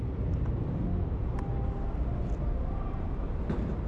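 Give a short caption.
City street traffic: vehicles rumbling past.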